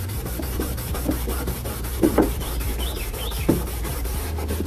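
Maroon Scotch-Brite pad (7447, very fine) rubbed by hand over the painted Suzuki Hayabusa fairing in quick back-and-forth strokes, several a second. It is scuffing the shiny paint dull so new paint can grip.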